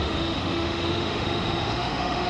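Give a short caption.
Diesel engines of loaded Mitsubishi Fuso 220PS dump trucks running as they crawl up a muddy slope, one passing close by. The sound is a steady, continuous drone with a high whine over it.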